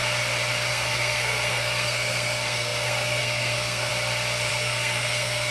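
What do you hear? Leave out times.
Hot air rework station blowing steadily on an iPad Air 2 digitizer FPC connector, reflowing its solder so the connector settles flush on the board: an even airy hiss over a steady low hum.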